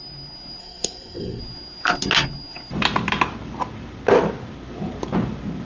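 Small hard resin pieces clicking and tapping as they are handled and fitted together: a quick cluster of sharp clicks about two seconds in, scattered lighter taps after, and one loud click a little past four seconds.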